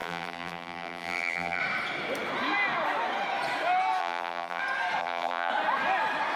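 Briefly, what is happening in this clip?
A basketball game on a hardwood gym court: the ball dribbled and bouncing, sneakers squeaking on the floor in short chirps, and voices of players and spectators shouting and talking.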